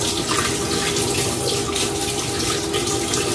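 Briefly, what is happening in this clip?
An egg sizzling in hot oil in a frying pan. The sizzle starts abruptly and goes on steadily with many small crackles and pops, over a steady hum.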